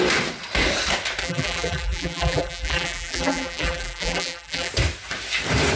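Irregular footsteps and light knocks on a hard floor as people walk from room to room, with a few sharper thumps.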